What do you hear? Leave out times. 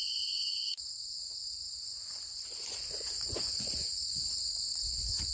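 Steady chorus of crickets and other insects, several shrill pitches held together.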